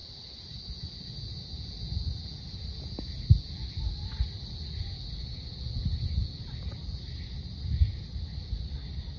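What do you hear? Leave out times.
Steady high-pitched evening insect chorus, a continuous shrill trill, over a low uneven rumble.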